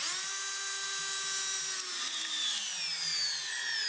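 Milwaukee 18V cordless drill driving a half-inch lag bolt through a socket into a 4x6 with no pilot hole. The motor whine starts at once, holds steady for about two seconds, then falls in pitch as the bolt bites deeper and the load rises, without stalling.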